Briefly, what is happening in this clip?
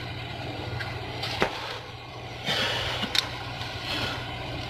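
Hands working a serpentine belt onto the engine's pulleys: light rubbing and scraping.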